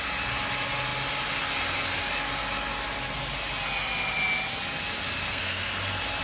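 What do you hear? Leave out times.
High-speed electric fan motor of a cleaning machine running steadily, with a rushing air hiss and a whine that wavers slightly in pitch.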